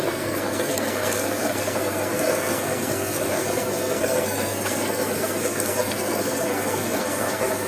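Zanussi washing machine's drain pump running with a steady hum while water gurgles through it.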